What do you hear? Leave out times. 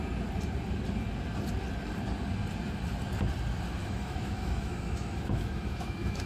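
A steady low rumble of background noise, with a few light knocks.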